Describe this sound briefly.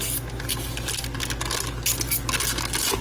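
Kitchen handling sounds while cream cheese is unwrapped and emptied into a mixing bowl: soft rustling and crinkling of the wrapper.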